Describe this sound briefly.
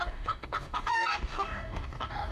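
Chickens clucking in a run of short, clipped calls, with a rooster crowing.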